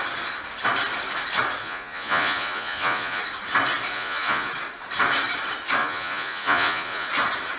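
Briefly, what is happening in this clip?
Wire-fed screw-making machine running, with a fast, continuous metallic clatter of its punch and die working the steel wire.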